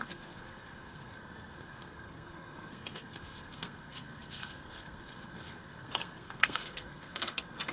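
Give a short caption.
Paper handling: a sticker-backed paper cutout peeled from its white backing sheet and pressed onto card by hand, giving scattered short crackles and clicks.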